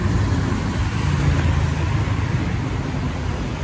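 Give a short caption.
Street traffic: cars and motorcycles running along the road, a steady low rumble that swells a few times as vehicles pass.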